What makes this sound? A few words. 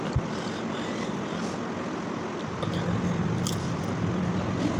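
background noise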